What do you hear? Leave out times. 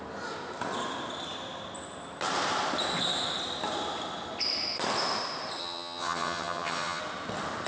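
Badminton rally.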